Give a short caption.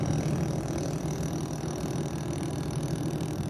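Steady mechanical hum of running machinery.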